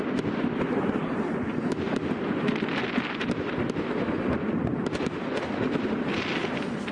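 Many New Year's fireworks going off together: a continuous din of overlapping bangs and crackles, with sharp cracks scattered throughout.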